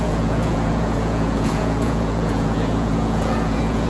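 A steady low machine hum fills the room, with a few sharp smacks of gloved punches landing on focus mitts scattered through it.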